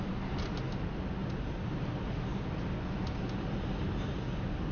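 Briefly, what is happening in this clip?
New York City subway train running at speed, heard aboard: a steady, loud rumble of wheels on rails with faint clicks now and then.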